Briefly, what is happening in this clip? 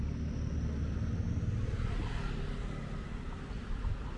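Street traffic: motorbike and car engines passing close by over a constant low rumble.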